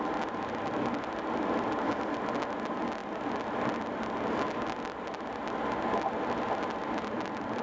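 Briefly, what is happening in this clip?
A car driving at highway speed, heard from inside the cabin: steady tyre and road noise with engine hum.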